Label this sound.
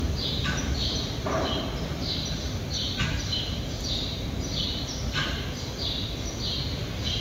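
bird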